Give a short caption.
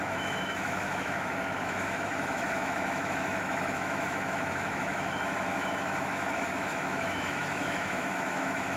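Wood-Mizer portable sawmill with its Kubota diesel engine running steadily, a hum of several held tones.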